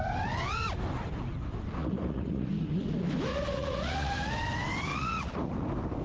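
5-inch FPV quadcopter's motors and propellers whining, the pitch climbing with throttle and dropping off sharply about half a second in and again past the middle, over wind rushing on the onboard microphone.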